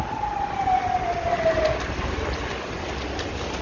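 A single siren wail, about two seconds long, sliding slowly down in pitch before it stops, over a steady low rumble from the moving vehicle.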